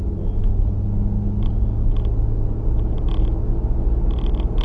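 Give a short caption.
Steady low rumble of a car driving, engine hum and road noise, with scattered clicks and rattles.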